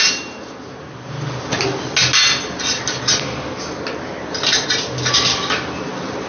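Metal spoon clinking and tapping against a stainless steel bowl and spice containers: a handful of separate sharp clinks, the loudest at the start and about two seconds in.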